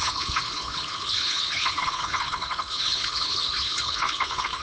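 Hobby servo motors in a 3D-printed InMoov humanoid robot's arms and shoulders running with a buzzing hiss as the robot moves through a gesture, with scattered small clicks.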